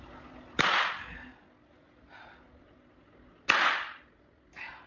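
Two sharp cleaver chops at a whole watermelon on a wooden cutting board, about three seconds apart, each followed by a fainter knock.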